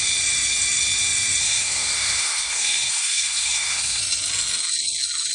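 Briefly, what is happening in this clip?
LEGO Technic electric motor running with a steady whine as it drives a chain-link slip clutch, the output gear gripped by hand.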